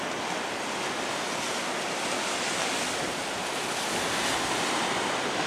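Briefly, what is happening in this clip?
Storm surf breaking and washing below a pier.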